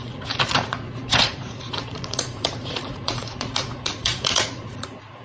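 Paper stickers being peeled from a sticker sheet and handled, giving light crinkles and small irregular clicks over a low steady hum.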